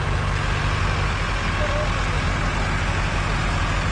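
Diesel tractor engines running steadily, a low even throb that holds at one pitch and one level.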